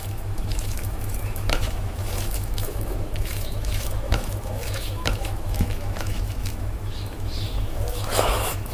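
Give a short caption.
Wet squishing and small clicks of bare fingers breaking boiled eggs and mixing curry into rice on a plate, over a steady low hum.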